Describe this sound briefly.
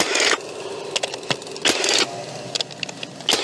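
Milwaukee M18 FUEL FFUS cordless fencing stapler firing staples over stock-fence wire into wooden posts.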